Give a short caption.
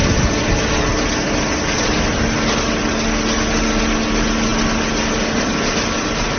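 Horizontal hydraulic cardboard baler and its feed conveyor running.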